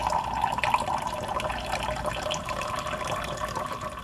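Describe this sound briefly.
A thin stream of liquid poured into a cut-glass tea glass in a metal holder.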